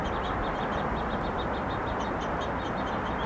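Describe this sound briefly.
Steady wind rushing through pine trees, growing slightly louder, with runs of short, high chirps from small birds throughout.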